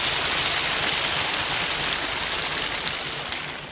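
Audience applause, an even patter of many hands that fades away toward the end.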